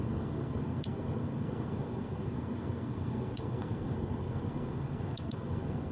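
Steady low room noise broken by sharp, very short clicks: one about a second in, another a little after three and a half seconds, a quick pair about five and a half seconds in, and one more near the end.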